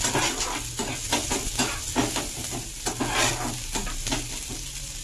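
Chopped onion sizzling in hot mustard oil in a frying pan, stirred with a spatula that scrapes the pan in repeated irregular strokes.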